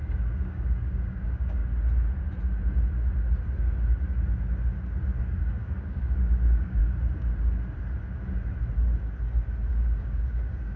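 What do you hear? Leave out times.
Train running at a steady speed: a constant low rumble from the wheels on the rails.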